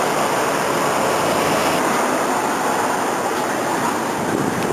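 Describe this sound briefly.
Steady city street noise: passing traffic and wind rushing on the microphone.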